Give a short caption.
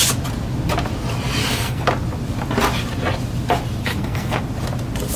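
Vinyl record sleeves and a cardboard mailer being handled: paper and card sliding and rustling, with a few sharp taps.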